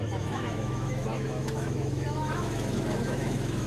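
A steady low engine-like hum, with faint voices underneath.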